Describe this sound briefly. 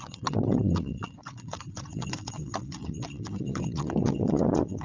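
Horse's hooves clopping steadily on a dirt track, heard close from the saddle.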